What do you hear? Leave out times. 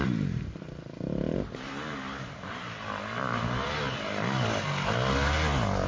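Enduro dirt bike engines revving hard in several loud spells, the pitch rising and falling quickly with the throttle, between quieter gaps.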